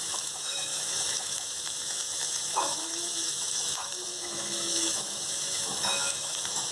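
Crushed ginger and garlic sizzling in hot oil with cumin seeds in a nonstick pan: a steady frying hiss full of fine crackles.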